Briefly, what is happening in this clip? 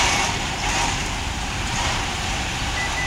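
Street traffic ambience: a steady low rumble.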